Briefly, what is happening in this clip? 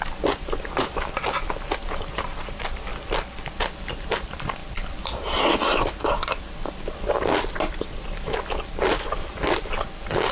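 Close-miked eating sounds: a person chewing and crunching a mouthful of spicy sundae rice soup with crisp kimchi.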